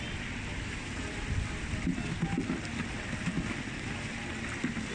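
Water running steadily down a plastic water-play flume, with a few short low thumps about two seconds in and another near the end.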